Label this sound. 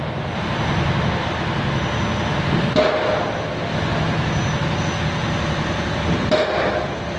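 pile driver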